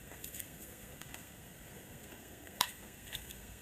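Small scattered clicks and creaks of fingers prying at the seam of a plastic panda-shaped surprise-egg capsule whose lid will not come open, with one louder sharp click about two and a half seconds in.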